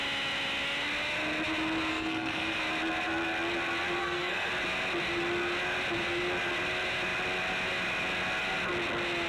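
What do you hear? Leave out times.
Sport motorcycle engine running hard at about 200 km/h, its note holding high and climbing slightly.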